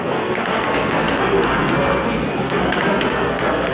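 Open-air market crowd ambience: a steady background of indistinct voices and chatter, with a few faint clicks.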